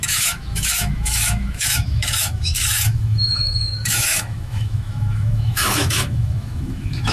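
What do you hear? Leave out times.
Bricklaying by hand.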